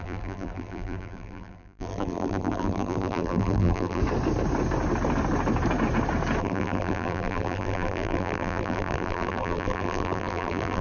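A SANY mini excavator's diesel engine running steadily. The sound breaks off for a moment about two seconds in, then comes back louder.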